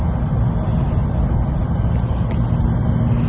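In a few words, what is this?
insects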